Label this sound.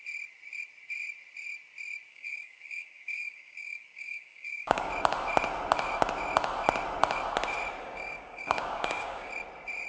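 cricket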